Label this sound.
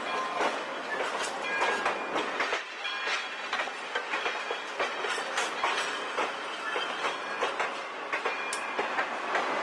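steam train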